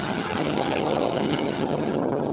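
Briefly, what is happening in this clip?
Wind buffeting the microphone, a dense rumble, over the distant running of a Hobbyking Piranha RC speedboat's brushless motor as it turns on the water.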